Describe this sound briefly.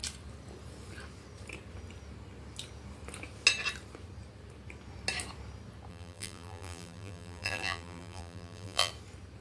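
Metal fork and knife clinking and scraping on a glass plate, a dozen or so sharp clinks spread through, with chewing close to the microphone over a low steady room hum.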